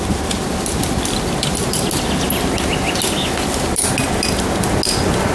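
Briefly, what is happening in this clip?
Metal climbing gear on a climber's harness (carabiners and protection on the rack) clinking as he moves up the crack: a few scattered sharp clinks.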